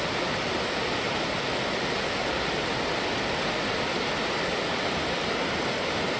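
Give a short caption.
Steady rushing of a fast, rain-swollen mountain stream running high over its shallow bed.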